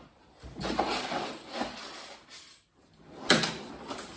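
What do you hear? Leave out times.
Kitchen cupboard doors opening and closing, with rustling and clatter as a dog's food is gathered into a bowl. It comes in three bouts of noise.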